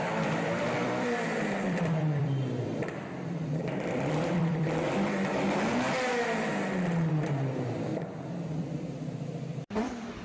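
Modified Toyota sedan's engine revved hard again and again through a loud aftermarket exhaust, its pitch climbing and falling in waves, with occasional pops from the tailpipes as they spit flames. About ten seconds in it cuts sharply to a quieter engine running.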